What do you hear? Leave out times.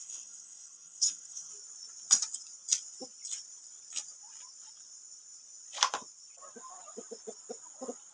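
Steady high-pitched chorus of crickets, with scattered sharp clicks and snips of a hand blade cutting weeds at the ground.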